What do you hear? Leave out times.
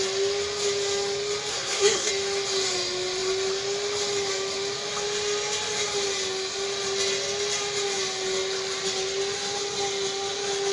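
Electric angle grinder spinning a brush-cutter blade as an improvised lawn mower, running with a steady high whine as it cuts thick, long grass. The pitch sags slightly now and then as the blade takes the load.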